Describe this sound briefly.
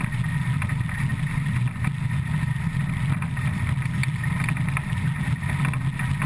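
Škoda-built ČSD class 475.1 steam locomotive running at about 100 km/h, heard from right beside its driving wheels: a loud, even rumble and rush of wheels and running gear on the track.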